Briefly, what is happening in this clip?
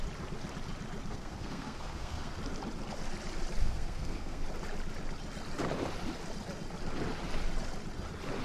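Water rushing and lapping along a small aluminium skiff's hull as it moves, with wind buffeting the microphone.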